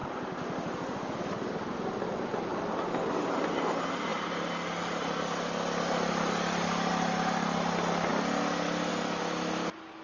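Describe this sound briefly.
Battery-electric 7¼-inch gauge miniature locomotives running on the track with a steady motor hum.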